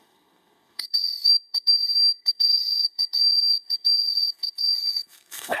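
Dog-training whistle blown in a run of short, high, steady-pitched blasts for about four seconds, starting about a second in: a recall signal. A brief rising squeak follows near the end.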